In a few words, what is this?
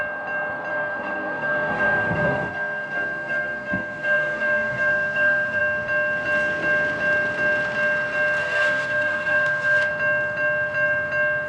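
crossing bell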